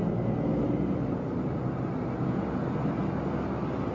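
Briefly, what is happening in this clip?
Large tour coaches driving past on a road: a steady drone of diesel engines and tyre noise with a shifting low hum.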